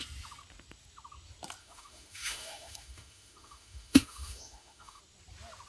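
Short animal calls repeating every second or so, with one sharp click about four seconds in.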